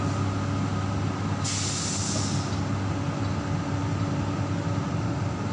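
Komatsu crawler excavator's diesel engine running steadily under load as the machine climbs onto a lowboy trailer. About one and a half seconds in there is a sharp hiss of air lasting about a second.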